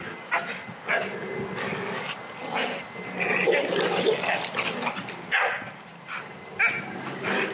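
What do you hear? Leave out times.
Three dogs play-fighting, one of them a five-month-old puppy, growling almost without pause.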